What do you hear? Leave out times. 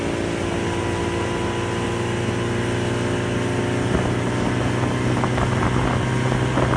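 Motorboat engine running under way.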